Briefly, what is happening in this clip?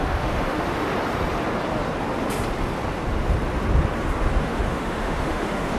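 Steady city street traffic noise: a continuous wash of passing road vehicles.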